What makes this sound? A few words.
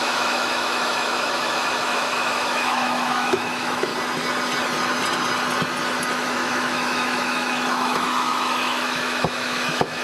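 heat gun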